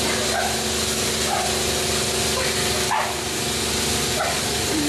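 High-pressure jet wash lance spraying onto a person: a steady hiss over the hum of the wash machine's pump. On top come short pained yelps, about six of them, the sharpest about three seconds in.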